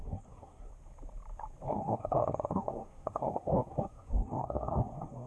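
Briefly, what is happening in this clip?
Shallow seawater lapping at the surface.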